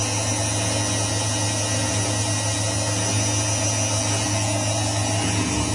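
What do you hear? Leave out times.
Candy CS 105 TXT R front-loading washing machine on its spin cycle, the drum turning at a constant high speed: a steady hum with a high whine over it.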